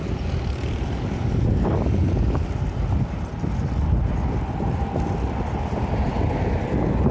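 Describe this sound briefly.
Wind buffeting the microphone of a camera on a moving bicycle, a steady low rumble.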